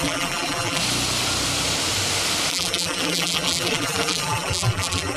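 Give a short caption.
Heavy rain pouring steadily onto a wet street.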